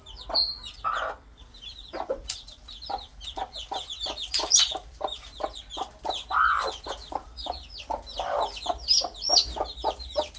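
Sussex bantam chicks peeping continuously in short, high, falling calls, with repeated short clucks from the adult hen and cockerel underneath and a few longer, louder clucks.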